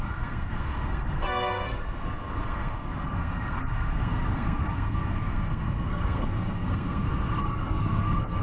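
Diesel freight locomotive's horn giving one short blast about a second in, heard from a distance over a steady low rumble from the approaching train.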